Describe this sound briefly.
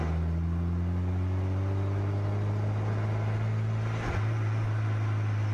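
Car engine running while the car is driven along a road, with steady wind and tyre noise.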